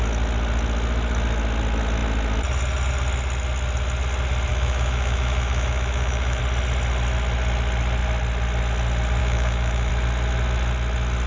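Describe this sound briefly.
New Holland L85 tractor's diesel engine running steadily under load while driving a PTO-powered two-stage snowblower through wet, heavy snow.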